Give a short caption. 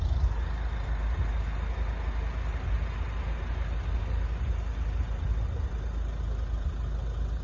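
Steady low rumble of road traffic and idling car engines.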